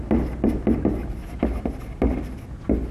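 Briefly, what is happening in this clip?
Chalk writing on a blackboard.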